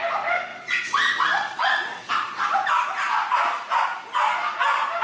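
Several kennelled dogs barking steadily, about two or three barks a second, the barks overlapping at different pitches with some higher yips among them.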